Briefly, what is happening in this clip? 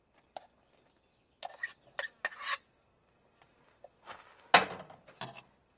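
A spoon scraping and tapping against a small camp cook pot as canned corn is spooned out onto a plate, in short separate clinks with pauses between them.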